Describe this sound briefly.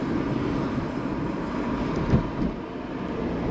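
A car driving in town, heard from inside the cabin: steady low engine and road noise.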